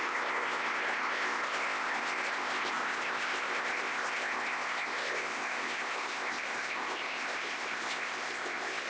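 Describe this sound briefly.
Large audience applauding steadily.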